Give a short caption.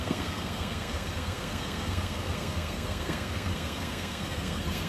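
Sunnen pin-fitting hone running with a steady electric-motor hum and faint whine.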